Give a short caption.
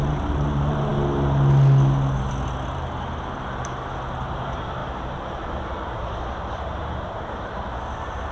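Steady low rumble of wind and rolling noise.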